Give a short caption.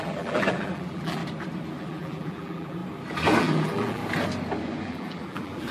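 Tow truck engine running steadily, with several loud bursts of rattling and knocking noise.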